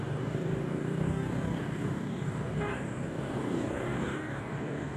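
Street traffic: motorcycle and car engines running close by, with one short horn beep about three seconds in.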